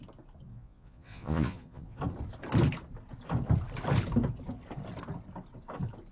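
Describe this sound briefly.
A boat moored at a dock, rocking on the water.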